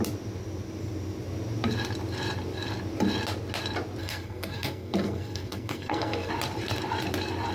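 A spatula stirring red sugar-coated popcorn in a non-stick pan: the popcorn rustles, and the spatula scrapes and knocks against the pan in irregular clicks.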